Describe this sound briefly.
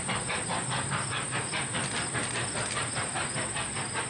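Steam locomotive No. 7470, an 0-6-0, working past with a freight train.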